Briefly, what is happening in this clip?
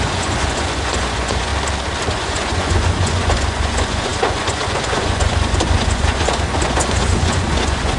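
Heavy rain drumming on the roof of a Subaru Impreza, heard from inside the cabin as a dense steady patter with a low rumble. A few loud sharp clanks stand out.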